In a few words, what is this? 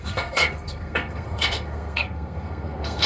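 metal clanking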